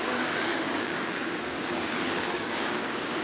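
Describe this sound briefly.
Several supercross dirt bikes' four-stroke engines running hard around the track, blending into one dense, steady engine noise that echoes around the stadium.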